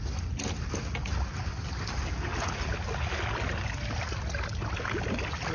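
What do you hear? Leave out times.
Water splashing and sloshing as a cast net is hauled up out of shallow pond water.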